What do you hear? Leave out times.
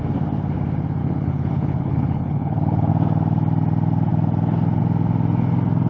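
A 2013 Triumph America cruiser's 865cc parallel-twin engine running steadily while riding.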